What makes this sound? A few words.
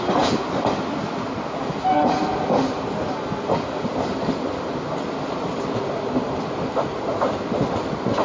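train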